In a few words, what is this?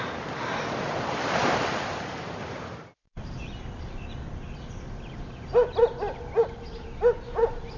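dog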